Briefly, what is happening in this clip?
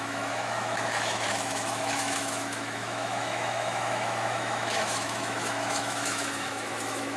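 Hoover Concept upright vacuum cleaner running steadily with a constant motor hum.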